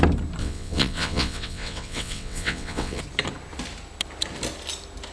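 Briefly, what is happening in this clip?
Irregular light clicks and knocks from handling a moving handheld camera.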